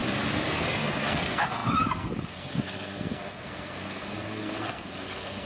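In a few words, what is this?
car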